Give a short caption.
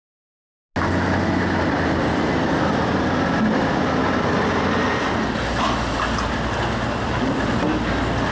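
Sawmill log yard machinery.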